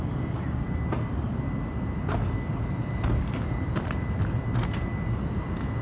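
A few knocks and footfalls on a tower crane's plank-and-steel walkway, the loudest about three and four and a half seconds in, over a steady low rumble and a faint steady high tone.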